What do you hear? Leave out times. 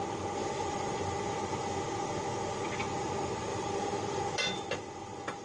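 A steady workshop hum with a few held tones.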